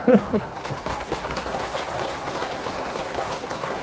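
Audience applauding: a steady patter of many hands clapping, with a short voice sound just after the start.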